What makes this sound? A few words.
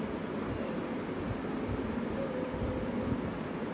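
background noise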